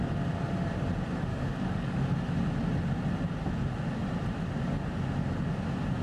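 Steady low road and engine noise of a moving car, heard inside the cabin.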